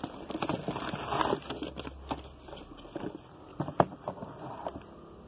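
Packaging rustling and crinkling as hands rummage through a cardboard box of packed products, louder about half a second in, with a sharp click about three and a half seconds in.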